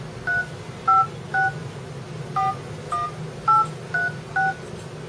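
DTMF keypad tones from a BiPad 3G tablet's phone dialer as a number is tapped in on the touchscreen: about nine short two-note beeps at an uneven pace, over a steady low hum.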